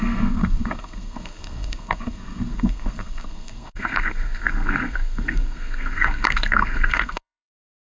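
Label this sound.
water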